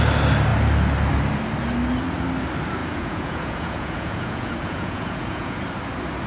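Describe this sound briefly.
A passing motor vehicle.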